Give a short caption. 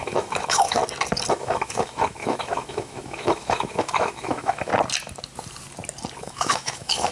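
Close-miked chewing and biting of grilled octopus skewer pieces: a dense run of wet clicks and mouth smacks, with a few short pauses.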